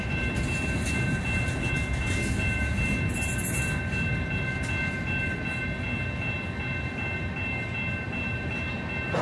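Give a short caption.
Freight train cars rolling past: a steady rumble of wheels on rail that swells and eases.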